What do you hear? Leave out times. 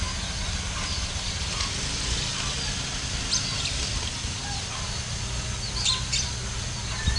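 Outdoor ambience.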